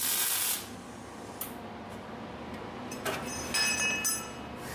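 TIG welding torch worked in short bursts under a car. There is a hiss in the first second, then about three seconds in a second burst with a steady high-pitched whine over the hiss, as tack welds are attempted.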